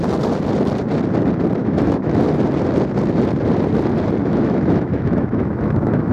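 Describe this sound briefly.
Wind buffeting the camera microphone: a steady, loud noise weighted to the low end.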